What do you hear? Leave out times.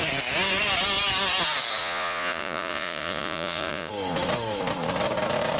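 Turbocharged racing longtail boat engines running hard, their pitch swinging up and down again and again as they rev.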